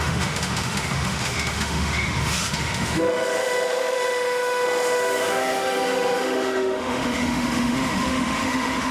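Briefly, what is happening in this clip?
Diesel locomotive's multi-note air horn sounding the grade-crossing pattern, long, long, short, long, as the train runs through the crossing. Between the blasts the locomotives and cars rumble and clatter over the rail joints.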